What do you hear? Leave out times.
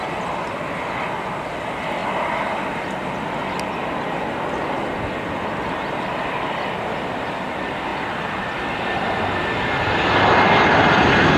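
Twin-engine jet airliner engines of the Airbus A320 family: a steady rumble with a whining tone.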